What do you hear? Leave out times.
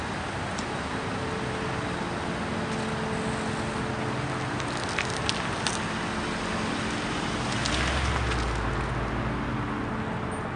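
City street traffic.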